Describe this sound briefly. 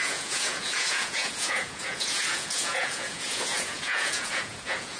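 Two Eurasier dogs, an adult and a puppy, play-fighting: irregular scuffling, claws scrabbling on a tiled floor, and panting breaths.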